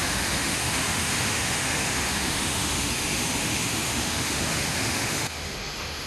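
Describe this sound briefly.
Minoo Falls waterfall pouring into its plunge pool: a steady rush of falling water.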